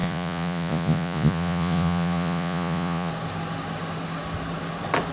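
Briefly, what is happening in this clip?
Several sharp clicks of tools and parts being handled on the repair bench.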